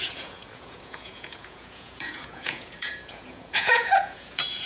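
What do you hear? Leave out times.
Steel kitchen knife tapping and scraping on a bamboo cutting board as diced apple is pushed into a ceramic mug, giving scattered clicks, knocks and clinks.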